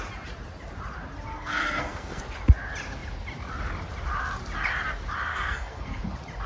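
A flock of crows cawing overhead, fairly faint: short harsh calls repeating every half second to a second, overlapping from several birds. A single low thump about two and a half seconds in.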